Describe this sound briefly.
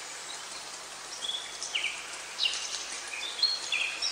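Recorded nature soundscape of birds chirping, short quick downward-sliding calls scattered throughout, over a steady hiss.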